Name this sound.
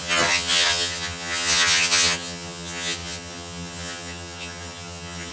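twigs rustling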